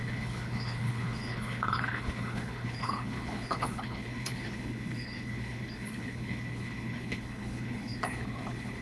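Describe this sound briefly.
Marbles rolling along plastic marble-run track, with scattered sharp clicks and clacks as they hit track joints and pieces, over a steady low hum.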